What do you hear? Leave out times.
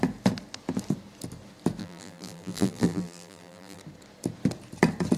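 Fingers fiddling with a tiny lipo battery plug on a micro quadcopter, giving a scatter of small plastic clicks and taps with some handling rustle as he tries to connect it.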